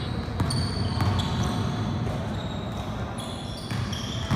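Basketball game on a wooden court: sneakers squeaking in short high chirps and a basketball bouncing, over the low rumble of a large gym.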